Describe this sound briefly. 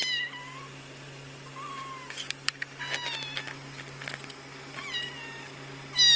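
Young Scottish Fold cat meowing: a series of short, high-pitched meows, about four clear ones.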